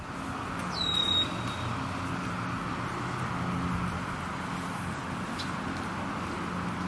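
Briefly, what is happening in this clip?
A steady low motor hum from a distant engine.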